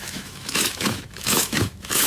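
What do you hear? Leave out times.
Hands pressing and kneading green slime, which makes a wet crackle and squish.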